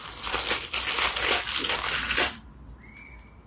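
Crumpled wrapping crinkling and crackling as a child's hands work it open, with a sharp loud crackle about two seconds in, after which the crinkling stops.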